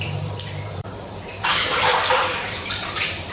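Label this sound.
bath water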